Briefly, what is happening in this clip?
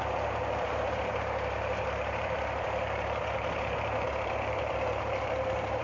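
Heavy diesel engine idling steadily, a continuous low hum under a broad rumble.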